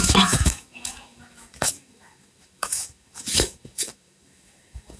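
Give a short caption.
Handling noise.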